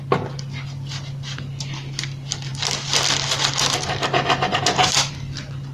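Kitchen knife sawing and scratching through a chocolate-frosted cake. A few light scratchy strokes come first, then a denser stretch of scraping from about two and a half seconds in to near six.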